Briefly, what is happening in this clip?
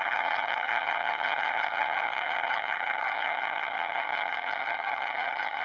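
Sound decoder in an HO-scale CP Rail diesel locomotive playing a diesel engine running under load through its small onboard speaker, thin in the bass.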